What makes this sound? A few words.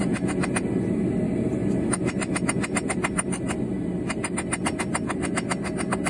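hammer on anvil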